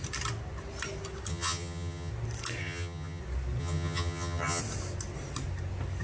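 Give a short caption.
Scattered light clicks and taps of an Intel Xeon CPU being set down and pressed into its LGA 2011-3 socket, over a low steady hum.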